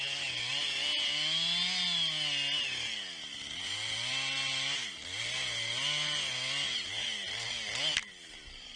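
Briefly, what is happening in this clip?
Husqvarna 560 XP two-stroke chainsaw cutting a face notch into a spruce trunk. The engine revs up under load as the chain bites and eases off again and again, with long stretches held at steady full revs.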